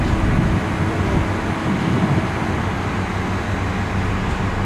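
Truck-mounted crane's engine running with a steady hum while the boom hoists a load.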